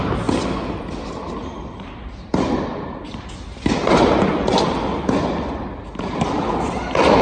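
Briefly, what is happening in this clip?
Tennis rally on an indoor hard court.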